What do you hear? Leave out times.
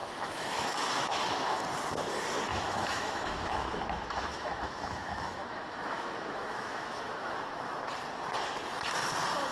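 Ice hockey play at the net: skate blades scraping and carving the ice.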